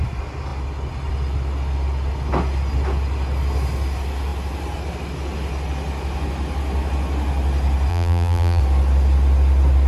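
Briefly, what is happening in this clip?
KiHa 40-series diesel railcar pulling into the platform and stopping, its diesel engine running with a steady low rumble that grows louder as it draws alongside.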